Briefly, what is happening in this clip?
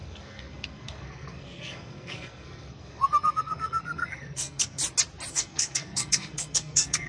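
Indian ringneck parrot whistling and chattering.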